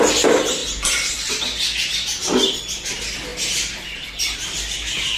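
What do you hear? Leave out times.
A room of caged budgerigars chattering and chirping continuously.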